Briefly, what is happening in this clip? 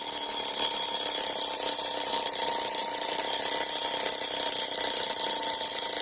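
A faint steady low hum.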